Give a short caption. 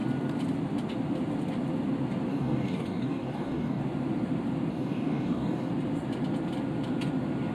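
Cabin noise aboard an Airbus A320-232 in its climb: a steady rush of air and engine noise from its IAE V2500 turbofans.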